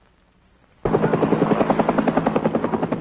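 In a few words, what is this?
helicopter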